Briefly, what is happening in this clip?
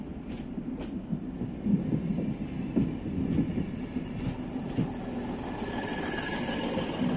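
Passenger coaches rolling past along a platform: a steady rumble of wheels on rails with clicks over the rail joints, fading as the train pulls away.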